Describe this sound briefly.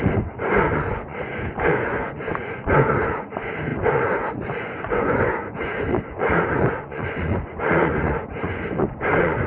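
A runner's hard, rhythmic panting, breath after breath in a steady beat, from the effort of running a hilly course.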